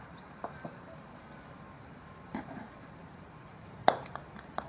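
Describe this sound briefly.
Sharp wooden knocks of croquet mallets striking balls.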